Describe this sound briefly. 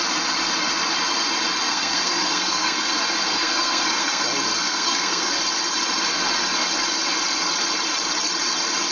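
Steam hissing steadily from the front end of a GWR pannier tank steam locomotive standing at the platform, with faint steady tones under the hiss.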